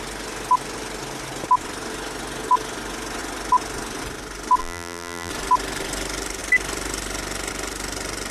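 Film-leader countdown: six short beeps at the same pitch, one per second, then a single higher beep. Under them runs the steady mechanical clatter of a running film projector.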